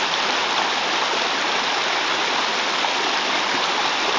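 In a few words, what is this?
creek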